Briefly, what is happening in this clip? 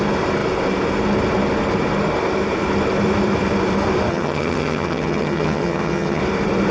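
Vertical milling machine running steadily.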